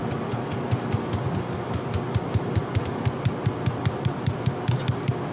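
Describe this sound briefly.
Kitchen utensils knocking against cookware during soufflé pancake making.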